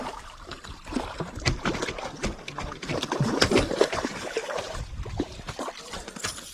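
A hooked fish splashing and thrashing in shallow water at the bank as it is reeled in on a baitcasting reel. The splashes come irregularly and are loudest around the middle.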